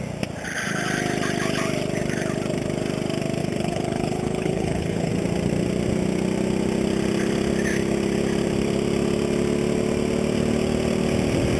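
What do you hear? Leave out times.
Go-kart engine heard from on board at speed, its pitch climbing and falling with the throttle through the laps.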